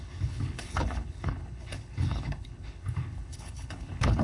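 Handling noises as gloved hands work around a boat transmission: scattered soft knocks and a few sharp clicks, the loudest about three and a half seconds in.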